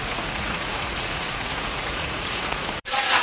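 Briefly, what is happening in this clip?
Heavy rain falling on stone paving, a steady hiss.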